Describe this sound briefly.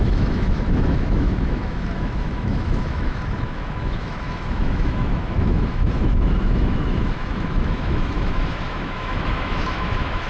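A Boeing 777 freighter's twin GE90 turbofans at takeoff power during its takeoff roll.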